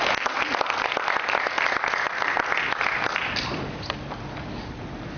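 Audience applauding, many hands clapping at once, dying away about three and a half seconds in with a few last scattered claps, then quiet hall tone.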